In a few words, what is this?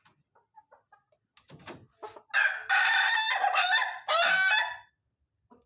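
rooster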